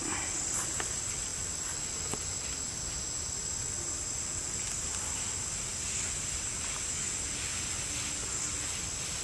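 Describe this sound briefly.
Insects give a steady, high-pitched drone, unbroken throughout, over a low steady rumble of background noise.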